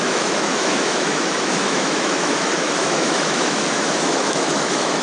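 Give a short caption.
Steady rush of river water running over riffles.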